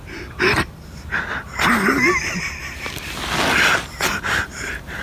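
A person's short, breathy gasps in several bursts, with one wavering voiced sound about one and a half seconds in.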